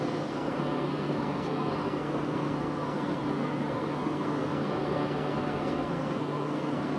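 A steady mechanical hum with a hiss over it, unchanging, with no distinct events.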